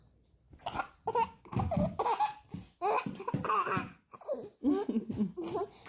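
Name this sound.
baby laughter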